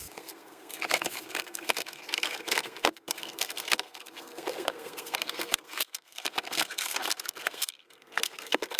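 Plastic heater box of a PT Cruiser being worked loose and pulled out of the dashboard: an irregular run of plastic clicks, knocks and scrapes against the dash and surrounding parts, with rustling of its foam wrap and loose wires.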